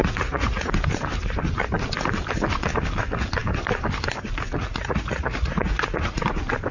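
A runner's quick, rhythmic footfalls on a concrete path, over a steady low rumble.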